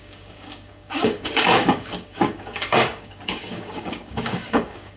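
Cardboard door of a Pringles advent calendar being torn and pried open, with loud scraping and rustling starting about a second in, then smaller knocks and rustles as the small Pringles can behind it is pulled out and handled.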